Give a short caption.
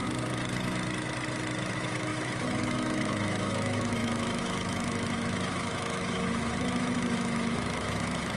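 Briggs & Stratton four-stroke engine of a walk-behind flail mulcher running steadily.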